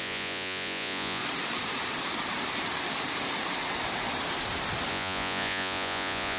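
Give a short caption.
Rushing water of a rocky stream below a waterfall, cascading over rock slabs in a steady wash of noise.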